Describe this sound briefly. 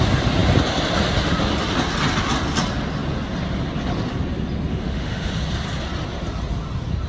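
A train on the Blue Streak wooden roller coaster rumbling and clattering along its track over the hills.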